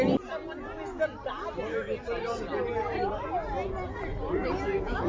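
Several people talking at once in a small outdoor group: overlapping, indistinct chatter.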